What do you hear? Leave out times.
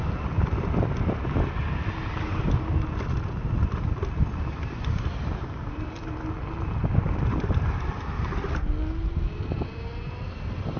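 Wind buffeting the microphone of a moving Teverun Fighter 11 electric scooter, with road noise and a faint whine that rises and falls several times.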